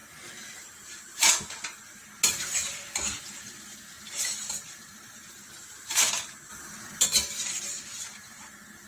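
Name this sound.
spatula and pan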